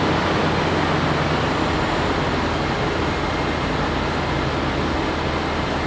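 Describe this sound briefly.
Automatic transmission fluid pouring from a clear hose and splashing into a plastic drain container, over a steady engine idle.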